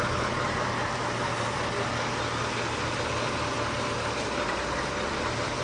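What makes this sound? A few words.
diesel engine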